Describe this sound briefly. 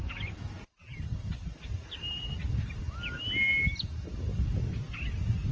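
Scarlet-headed blackbird singing: short clear whistles and rising and falling slurred notes.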